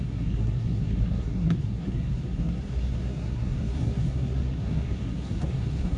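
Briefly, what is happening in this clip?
Steady driving noise heard inside a car cabin on a rain-soaked highway: low engine rumble with the even rush of tyres on the wet road and heavy rain on the car.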